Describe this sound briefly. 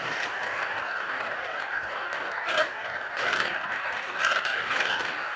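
Many marbles rolling round the plastic spiral funnels of a marble run: a steady whirring rattle, with frequent sharp clicks as marbles knock together and drop into the tubes and bowls below.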